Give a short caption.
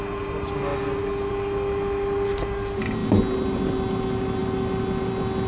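Prototype concrete 3D printer running.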